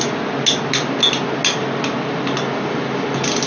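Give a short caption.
Torque wrench ratcheting in short runs of sharp clicks as the cylinder head nuts are tightened down, over a faint steady hum.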